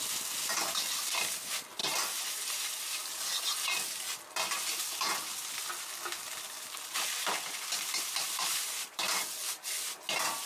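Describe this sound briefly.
Egg fried rice sizzling in a wok over a high flame, with a metal wok ladle repeatedly scraping and clanking against the wok as it is stirred. The frying hiss is steady, and the ladle strikes come irregularly throughout.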